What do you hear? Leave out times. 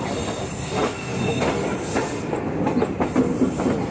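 Passenger train coach wheels running over rail joints and points with a clickety-clack, heard from the coach's open door.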